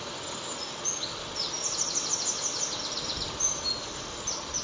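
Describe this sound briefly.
Steady rolling and wind noise from a bicycle ridden along a paved trail.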